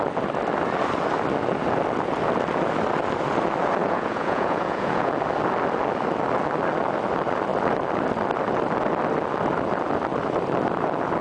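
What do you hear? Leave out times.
Wind rushing over the microphone of a camera mounted on a bicycle's stem as the bike descends at speed: a loud, steady rushing noise.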